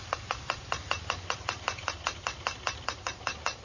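Metal spoon stirring in a steel wok, striking the pan in quick, even clinks about five times a second.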